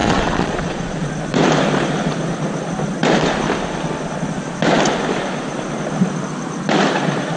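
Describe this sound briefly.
Distant fireworks going off.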